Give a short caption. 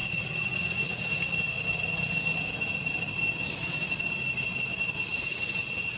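A steady high-pitched insect drone, as from a chorus of cicadas, held on one unbroken pitch throughout.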